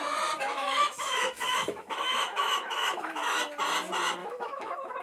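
Several hens clucking and cackling, their short calls overlapping one after another.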